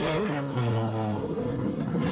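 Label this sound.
truck engine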